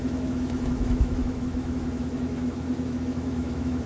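Steady motor drone with a low rumble, the background noise of a neighbour's cleaning machinery. There is a low thump about a second in.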